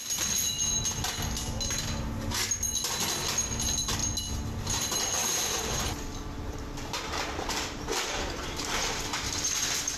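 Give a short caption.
A continuous metallic clatter as a load of metal motorcycle brake shoes is poured from a metal tub onto a metal table, the shoes jangling and knocking against each other and the tabletop.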